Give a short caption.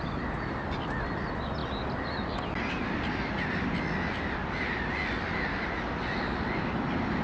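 Birds calling, crows among them, over a steady outdoor background rumble and hiss.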